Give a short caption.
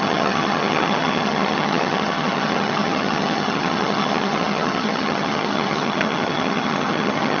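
Steady road traffic on a busy city street.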